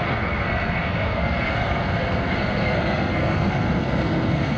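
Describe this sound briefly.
Boeing 767-200 freighter's twin turbofan engines spooling up to takeoff thrust.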